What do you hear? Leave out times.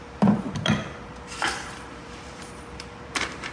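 Metal tools and parts clinking and clanking around a bus's front steering knuckle.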